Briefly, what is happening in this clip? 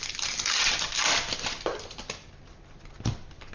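Trading cards being handled by hand: rustling and crinkling, with a few light clicks and taps as the cards are flipped and moved.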